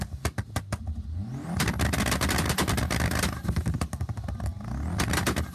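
Mitsubishi Evo IX FQ-340's turbocharged four-cylinder held on launch control with anti-lag, the engine revving while the exhaust pops and bangs rapidly and irregularly. The bangs come thickest, over a rushing exhaust noise, from about one and a half to three seconds in.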